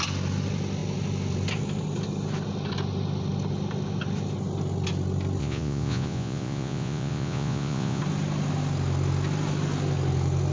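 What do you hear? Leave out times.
JCB backhoe loader's diesel engine running steadily, its pitch shifting a couple of times.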